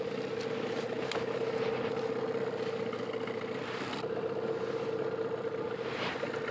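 Hidea 9.8 outboard motor running steadily on a small river boat, with a light click about a second in.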